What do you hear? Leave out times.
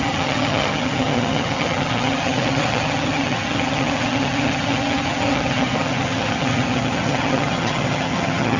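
Diesel engine of a Bandit 3500TK tracked stump grinder running steadily at speed.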